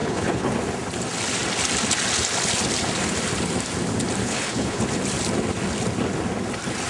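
Wind buffeting the microphone over the rush and splash of water along the hull of a Duncanson 18 sailing yacht moving fast under sail. A louder hiss of water and wind swells about a second in and eases about five and a half seconds in.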